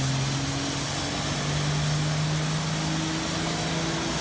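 Dodge Ram pickup's diesel engine running with its pitch climbing in steps, under the loud hiss of a pressurized spray blasting into the engine bay.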